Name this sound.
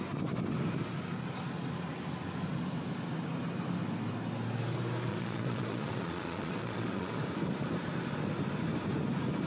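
car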